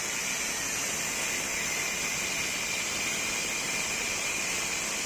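A power tool cutting through the stock steel exhaust pipe of a Yamaha R15, a loud, steady, unbroken cutting noise.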